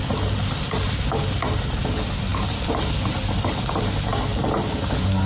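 Chicken bones, onion and freshly added black pepper sizzling as they fry in a pan, the pepper frying until its aroma comes out. A utensil stirs them, with frequent irregular clicks and scrapes against the pan over a steady sizzle.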